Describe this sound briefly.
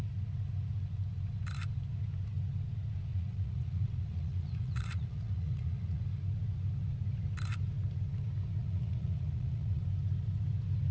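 GE AC44i and EMD SD70ACe diesel-electric locomotives working hard up a grade with a heavy iron-ore train: a deep, steady engine rumble that grows slowly louder as they approach.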